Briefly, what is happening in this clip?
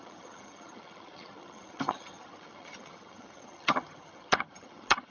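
A large knife chopping through a raw chicken onto a wooden stump chopping block: sharp chops in scattered groups.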